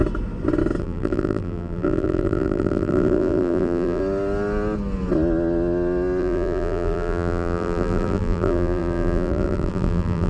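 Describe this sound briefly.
Kawasaki Ninja RR motorcycle engine accelerating through the gears, its pitch climbing in each gear and dropping back at each shift, over steady wind and road noise.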